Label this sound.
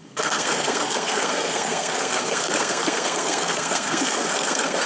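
river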